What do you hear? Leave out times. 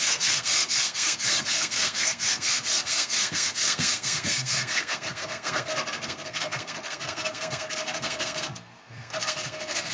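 Hand sanding with abrasive paper on a restored steel radiator panel, in quick, even back-and-forth strokes.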